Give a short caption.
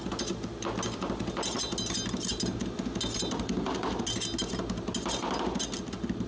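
Two metal spatulas chopping and tapping rapidly against a rolled-ice-cream machine's stainless-steel cold plate, working chocolate pieces into the liquid cream base as it freezes. There is a steady low hum underneath.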